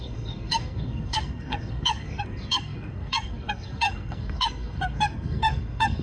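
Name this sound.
water bird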